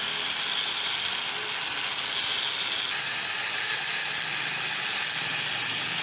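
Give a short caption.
Electric angle grinder running under load, grinding inside a worn steel pin bore of a crane boom stick to bring welded build-up down to size in place of line boring.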